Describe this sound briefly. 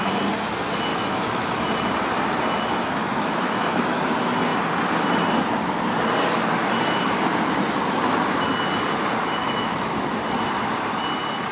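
Fire pumper's reversing alarm beeping in a steady high-pitched pattern as the truck backs into its station bay, over engine and street-traffic noise.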